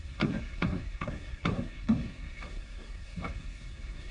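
Wooden spoon stirring and scraping a thick mince-and-vegetable filling around a non-stick frying pan, a short scrape or knock every half second or so.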